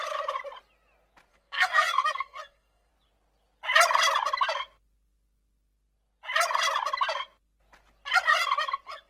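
Domestic turkey tom gobbling: five gobbles of about a second each, spaced a second or two apart.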